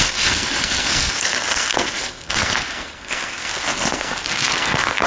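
Plastic bubble wrap rustling and crinkling as it is handled and pulled off a framed print. There are a few sharp crackles, one about one and a half seconds in and two close together near the end.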